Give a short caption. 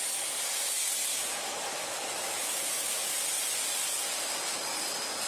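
Passenger train rolling slowly along a station platform, heard from an open carriage door: a steady rumble of wheels on rail.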